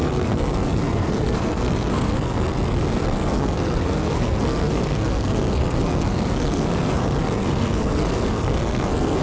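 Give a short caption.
Steady, loud wind and road rush from a motorcycle being ridden at speed, even throughout with no changes.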